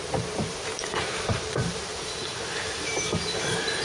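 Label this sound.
crankshaft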